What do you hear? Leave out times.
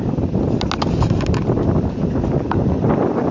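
Wind buffeting the microphone outdoors, a gusty low rumble that rises and falls, with a few sharp clicks from the camera being handled.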